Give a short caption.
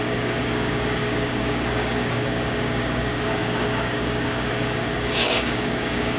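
Dishwasher running with a steady hum of several held tones.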